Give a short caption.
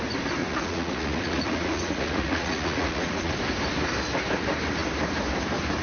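Freight train of covered hopper cars rolling steadily past: a continuous rumble of steel wheels on rail with repeated clicks as the wheels cross rail joints.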